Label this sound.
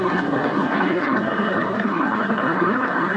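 drill press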